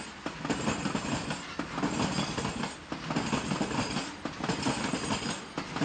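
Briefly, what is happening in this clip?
Goods train of BCNA covered wagons rolling past at speed, steel wheels clattering on the rails.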